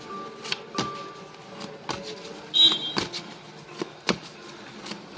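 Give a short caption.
Tarot cards being shuffled and handled: a run of sharp, irregular clicks and snaps of card on card.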